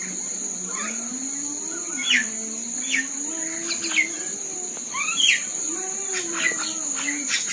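Common mynas giving short, scattered chirps and calls, over a steady high-pitched insect drone.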